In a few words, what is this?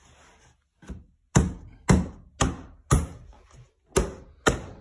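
threshold bar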